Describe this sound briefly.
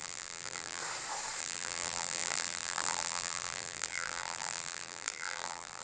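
Freshly added tomato paste sizzling in hot mustard oil in a metal kadhai while a metal spatula stirs and scrapes it, with a few sharp clicks of spatula on pan.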